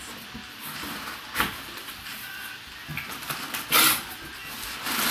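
A cardboard box being cut open and handled: a box cutter scraping through the packing tape along the box's edge, a sharp rasp of cardboard about three and a half seconds in, then crumpled brown packing paper rustling.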